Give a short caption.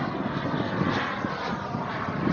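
Model jet's i-Jet Black Mamba 140 turbine engine running as the jet flies past overhead.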